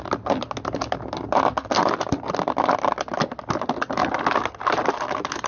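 Hard plastic being handled close to the microphone: rapid, irregular clicks and crinkling as an action figure is worked free of its plastic packaging.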